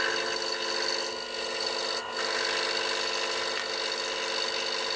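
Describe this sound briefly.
Scroll saw running steadily while its fine blade cuts through a wooden board: an even mechanical hum with the rasp of the blade in the wood, dipping briefly a few times.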